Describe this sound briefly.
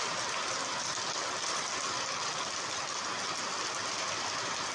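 Heavy rain falling, a steady even hiss that does not change.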